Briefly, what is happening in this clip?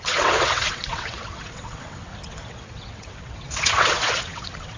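Splashing in shallow river water from a small hooked pike thrashing at the surface and an angler wading.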